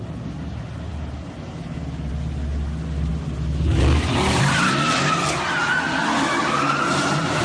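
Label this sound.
car burnout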